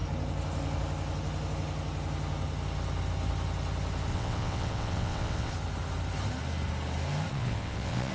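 GMC Sierra AT4's 6.2-liter V8 idling just after a cold start, heard at the stock exhaust outlet, a muffled sound like a four-banger. It runs steadily, then its pitch wavers up and down a few times over the last few seconds.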